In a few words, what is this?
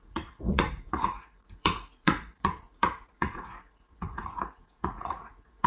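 utensil on bowl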